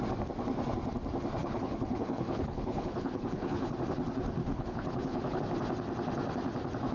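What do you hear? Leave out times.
Search-and-rescue helicopter hovering overhead: a steady, loud rotor and engine noise with a fast, even rotor chop that does not change.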